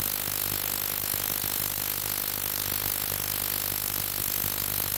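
Ya Xun ultrasonic cleaner running with its stainless steel tank full of water: a steady low hum under a constant high hiss.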